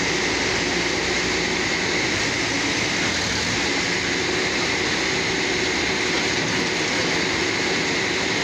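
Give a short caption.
Compressor-driven borewell drilling rig running at full work: a loud, steady mechanical noise of the rig's engine and compressed air blowing dust and cuttings out of the bore, with a steady high whine.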